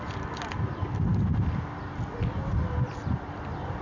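A Hershey's milk chocolate bar with almonds being bitten into and chewed, with crisp crackles of its foil wrapper, most of them in the first second.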